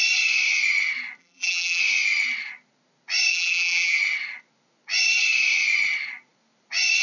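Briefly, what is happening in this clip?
A hawk screaming over and over.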